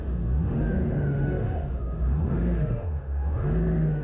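Engine of a Ferrari-bodied water craft revving up and down repeatedly as it runs across the sea, its pitch rising and falling about once a second.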